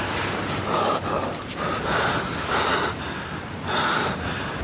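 Heavy breathing and gasps from two men in an intimate embrace, several breaths about a second apart.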